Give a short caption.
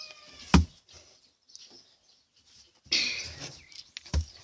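Rabbit thumping its hind feet on the wooden hutch floor.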